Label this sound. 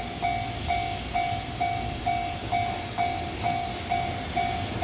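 crossing bell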